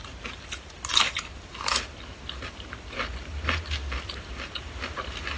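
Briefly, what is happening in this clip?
Close-up eating sounds of a person chewing a glass noodle salad with crunchy cucumber, with scattered sharp clicks of a spoon and fork against the bowl.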